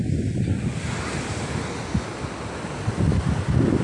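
Ocean surf washing onto a beach, with wind buffeting the microphone.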